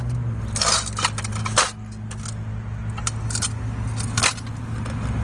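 A few sharp metallic clinks and light scrapes as the sheet-metal wick holder and guide pins of a kerosene heater are handled and pressed into place by hand, over a steady low hum.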